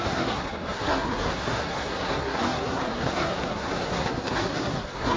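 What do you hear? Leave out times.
Wind buffeting the camera microphone: a steady, dense rushing noise with no letup.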